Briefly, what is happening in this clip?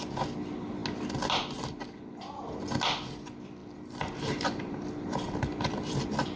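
Kitchen knife dicing red bell pepper on a wooden cutting board: sharp knocks of the blade through the pepper onto the board.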